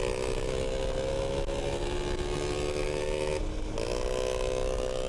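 Motorcycle engine pulling under throttle, its pitch climbing and then holding, dipping briefly about three seconds in before climbing again. Heavy wind rumble on the microphone.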